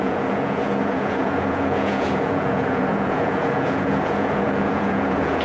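Steady low mechanical hum with a hiss, with a few faint, soft rustles.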